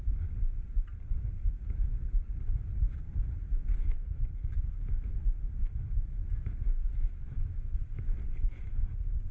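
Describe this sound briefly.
Wind buffeting the microphone of a camera on a moving bicycle.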